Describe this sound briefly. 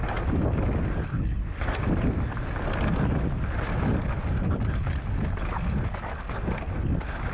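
Mountain bike descending a rough natural trail: wind rushing over the microphone, with tyre noise and frequent knocks and rattles from the bike over the bumps.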